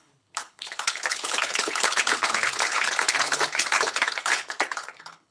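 Cinema audience applauding, starting about half a second in and stopping suddenly near the end.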